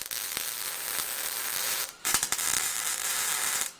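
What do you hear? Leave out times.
Wire-feed welder laying short stitch welds on car-body sheet steel.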